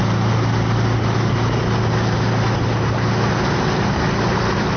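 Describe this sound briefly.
Motorboat engine running steadily at cruising speed, with the rush of water from the wake along the hull.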